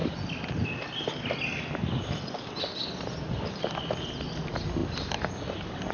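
Footsteps on a concrete path as someone walks, irregular light steps, with short faint chirps in the background.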